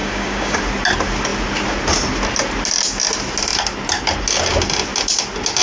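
Irregular light clicks and taps of hard plastic parts being handled on a partly disassembled HP Scanjet Enterprise 7500 scanner, sparse at first and coming thicker from about one and a half seconds in.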